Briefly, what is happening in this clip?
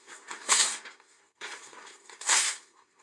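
Sheets of paper being handled at a dresser: a run of irregular rustling and crinkling bursts with short gaps.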